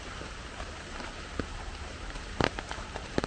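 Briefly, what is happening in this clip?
Heavy rain falling steadily.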